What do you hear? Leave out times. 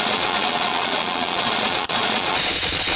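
Television static.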